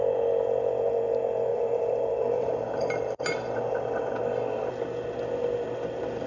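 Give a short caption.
Benchtop drill press running, its bit cutting into a steel piece: a steady whine over a motor hum.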